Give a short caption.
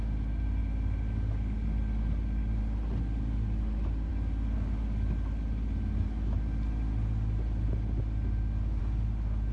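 Small open boat's engine running steadily, a low even hum with a faint steady high whine over it, heard from on board.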